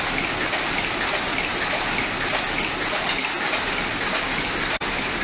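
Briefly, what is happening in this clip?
Stäubli Delta 110 automatic drawing-in machine running, a dense steady clatter of fine rapid clicks as it threads warp ends through drop wires and heddles.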